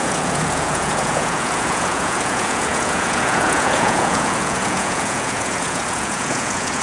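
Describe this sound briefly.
Small waterfall splashing down a rock face onto stones and leaves.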